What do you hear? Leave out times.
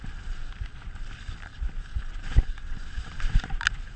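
Mountain bike riding fast down a rough dirt singletrack, heard from an onboard action camera: constant rumble and rattle from tyres and frame over the bumpy ground, with wind on the microphone.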